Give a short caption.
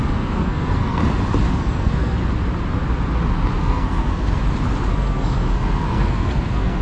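Road traffic: a steady wash of cars going by.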